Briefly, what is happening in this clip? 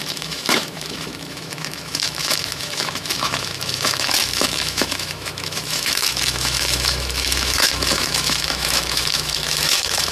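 Plastic parcel wrapping and packing tape crinkling and tearing as a package is cut and pulled open by hand.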